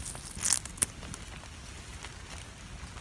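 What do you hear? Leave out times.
Wet birch bark being torn off a birch trunk by hand.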